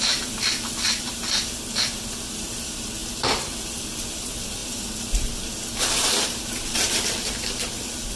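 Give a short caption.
Ground beef frying in a nonstick pan with a faint, steady sizzle.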